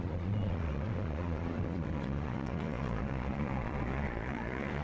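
A cat eating wet food from a metal plate, with a few faint chewing clicks, over a steady low rumble and hum.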